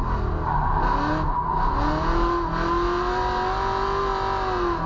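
Drift car engine at high revs while the car slides with tyre squeal. The engine note climbs about a second in, holds steady, then drops near the end.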